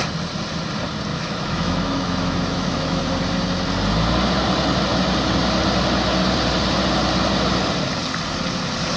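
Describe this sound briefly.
JCB 3DX backhoe loader's diesel engine running, its note rising and falling several times as the loader arm works, with water splashing as the raised front bucket pours out river water.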